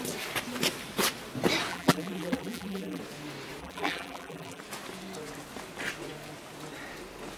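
Indistinct talking from people close by, with scattered sharp clicks and knocks, two of them louder about a second and a half and two seconds in.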